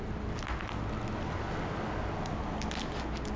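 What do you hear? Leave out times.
Scattered light clicks and crackles over a steady low hum.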